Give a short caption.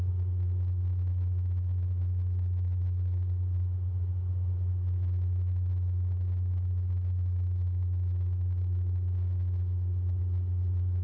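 Cabin drone of a DHC-8-Q400 turboprop airliner heard at a seat beside the propeller during the climb-out. It is a loud, steady low hum from the propeller, with fainter steady higher tones and a hiss of airflow above it.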